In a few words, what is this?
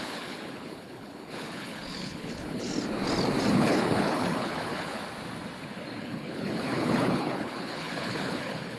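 ocean waves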